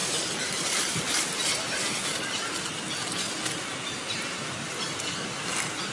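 Outdoor forest ambience: a steady hiss of background noise with scattered faint clicks and a few short, faint chirps.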